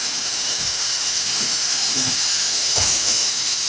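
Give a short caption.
Toy forklift's small electric motor and gears whirring steadily as it drives along, a thin even hiss-like whir.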